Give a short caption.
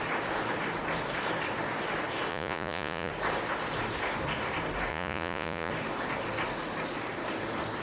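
Audience applauding: a long, steady round of clapping at an even level.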